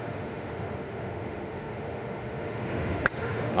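Steady ballpark crowd murmur, then about three seconds in a single sharp crack of a wooden bat driving the pitch into a line drive, with the crowd noise rising after it.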